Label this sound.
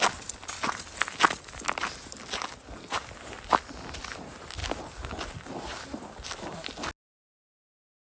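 footsteps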